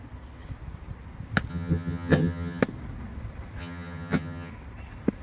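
Hard shell of a giant freshwater mussel knocking and scraping against wet concrete as it is picked up and handled: several sharp clicks and knocks, the first about one and a half seconds in, with duller thuds among them in the middle.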